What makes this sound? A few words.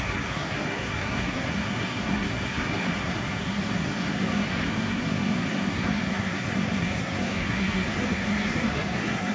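telehandler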